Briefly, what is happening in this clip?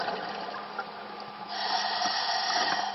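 A scuba diver breathing underwater through a regulator.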